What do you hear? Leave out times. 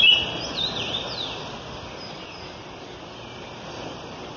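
Wild birds singing.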